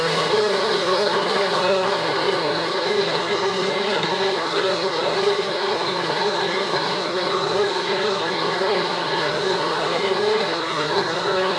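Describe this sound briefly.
Ribbon mixer blender running steadily, a constant machine hum with a high whine over it, as its ribbon agitator turns a load of brown powder.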